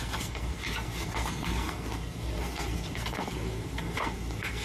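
Clear plastic binder sleeves crinkling and rustling as photocards and paper fillers are slid into their pockets, with a scatter of light clicks and taps.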